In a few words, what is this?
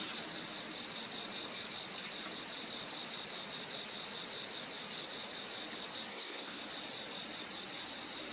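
insects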